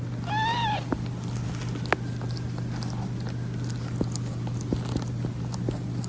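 A short, high, arching mew about half a second in, from a newborn kitten or its calico mother, over a steady low hum, with scattered small clicks as the mother cat licks her newborn kitten.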